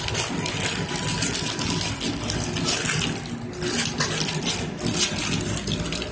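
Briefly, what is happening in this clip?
Crinkling and rustling of thin clear plastic packaging as a toothbrush handle is worked out of its plastic wrap, a steady run of small crackles.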